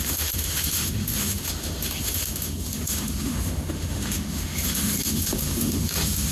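Dry leaves, twigs and roots rustling and crackling in short, irregular bursts as gloved hands rummage and pull weeds out of a soil bed. A steady low rumble runs underneath.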